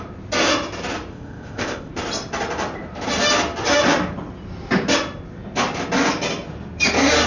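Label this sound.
exercise machine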